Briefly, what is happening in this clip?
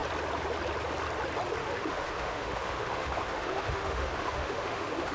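Steady, even rushing of a stream, with no breaks or changes in level.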